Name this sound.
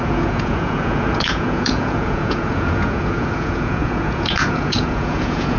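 slime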